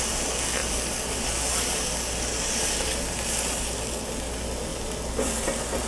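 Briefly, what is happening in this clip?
Chopsticks scraping sautéed shiitake mushrooms out of a nonstick frying pan, heard quietly over a faint sizzling hiss.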